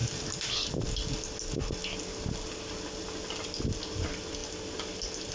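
Soft pats and plastic rustles as a ball of chana dal vada dough is pressed flat by hand on a plastic sheet held in the palm. A handful of muffled knocks fall in the first four seconds, over a steady low hiss.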